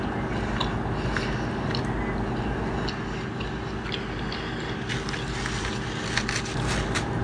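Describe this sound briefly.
Close-miked chewing of pizza, with many short wet clicks and smacks from the mouth scattered through, over a steady low hum.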